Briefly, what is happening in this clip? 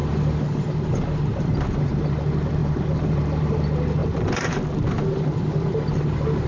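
Vehicle engine and road noise heard from inside the cab while driving slowly on a snowy highway: a steady low drone, with a few faint clicks.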